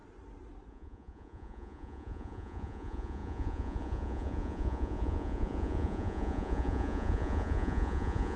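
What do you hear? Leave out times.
Driving noise heard from inside a vehicle on a highway.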